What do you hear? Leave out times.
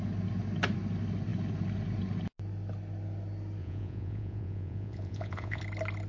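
Hot water poured from a kettle into a ceramic mug. The pitch of the pour rises steadily as the mug fills, over a steady low hum.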